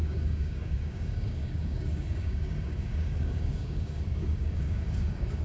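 Empty coal cars of a freight train rolling past: a steady low rumble of steel wheels on the rails.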